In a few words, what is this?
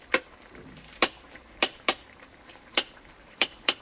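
spoon on pan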